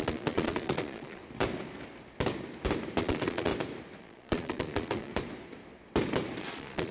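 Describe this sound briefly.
Fireworks display.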